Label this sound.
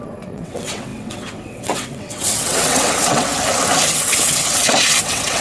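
garden hose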